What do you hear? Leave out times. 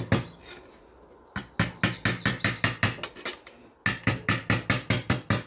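Steel Proteco hammer tapping a thin tin plate held against a steel anvil, flattening the plate's bent edges.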